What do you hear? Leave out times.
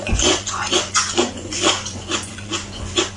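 Close-up eating sounds: chewing and crunching of raw lettuce leaves, with irregular mouth clicks, breathing and sniffing through a runny nose.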